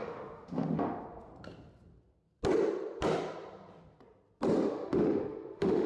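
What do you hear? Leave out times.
Hammer blows driving tack strip nails into the subfloor: a series of about ten sharp knocks at uneven spacing.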